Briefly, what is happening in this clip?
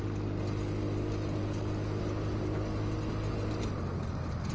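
Off-road go-kart's small engine running under steady throttle, heard from the driver's seat over the rush of tyres and wind.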